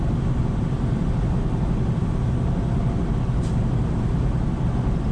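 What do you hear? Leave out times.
Semi-truck driving along at a steady pace.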